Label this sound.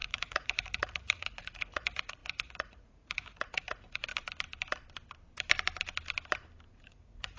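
mechanical keyboard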